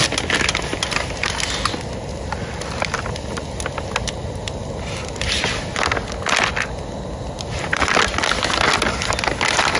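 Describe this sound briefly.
Something crinkly being handled.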